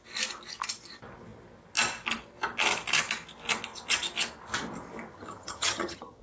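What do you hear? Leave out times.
Craft-knife blade scraping and cutting caked grime and old fibres out of a rusty gear hub, in short irregular strokes with brief pauses between runs.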